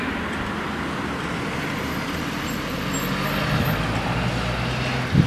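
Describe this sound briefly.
Steady low rumble of road traffic and a running engine.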